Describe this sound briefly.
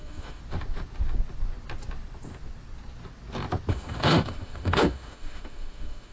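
Hands working on a kayak's cockpit outfitting: irregular plastic clicks, knocks and rubs.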